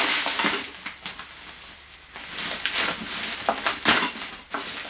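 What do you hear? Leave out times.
Bubble-wrap packaging crinkling and rustling in repeated bursts as hands grip and turn the wrapped packages.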